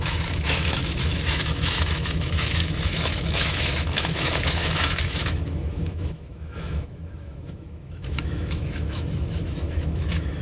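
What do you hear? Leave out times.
Masking tape being peeled off a freshly spray-painted guitar body and plastic masking crinkling, heard as rough crackling in two long stretches.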